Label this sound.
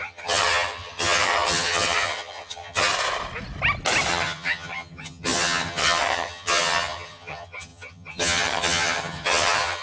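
shotgun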